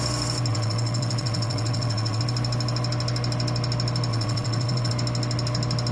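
Metal lathe turning a brazed cast iron pulley on a mandrel, a carbide insert tool cutting it: a steady motor hum with a fast, even high-pitched rattle that comes in about half a second in. The sound cuts off sharply near the end.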